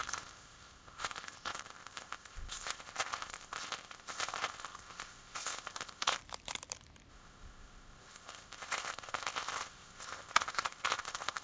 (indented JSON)
{
  "title": "Mettray, France - Sycamores",
  "date": "2017-08-12 15:10:00",
  "description": "The Mettray prison has a lot of sycamores. How to explain that with sound ? It's a special place and I was wishing to show that. On the ground, there's a lot of platelets, it's dead barks. I'm walking on it in aim to produce the cracks.",
  "latitude": "47.45",
  "longitude": "0.66",
  "altitude": "95",
  "timezone": "Europe/Paris"
}